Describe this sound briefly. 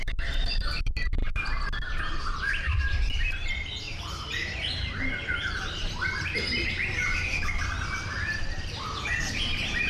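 Many caged contest songbirds singing and calling at once: a dense, overlapping mix of chirps, trills, squawks and gliding whistles with no pause.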